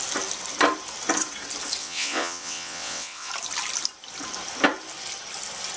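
Kitchen tap water running into a colander of broccoli florets as hands toss and rinse them under the stream. A few brief sharp splashes stand out, the loudest about a second in and again near the end.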